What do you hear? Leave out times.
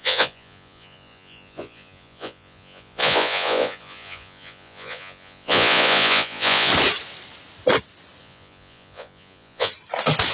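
Irregular sharp chopping strikes of a long-handled harvesting chisel cutting frond bases and fruit bunches from a young oil palm, a few of them longer and noisier. Insects buzz steadily at a high pitch underneath.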